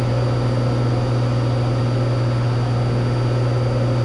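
Cessna 182T's six-cylinder Lycoming engine and propeller droning steadily in cruise, heard inside the cabin.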